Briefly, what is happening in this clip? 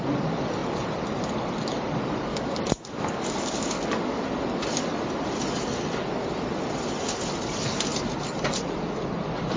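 Steady rushing noise with scattered light clicks and clinks of climbing gear being handled, such as carabiners and backpack buckles.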